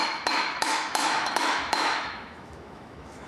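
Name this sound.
hammer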